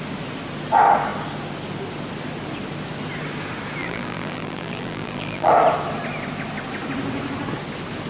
Каптаруны, Беларусь - The Roe
The roe is screaming in nearby Sleepy Hollow
collection of Kaptarunian Soundscape Museum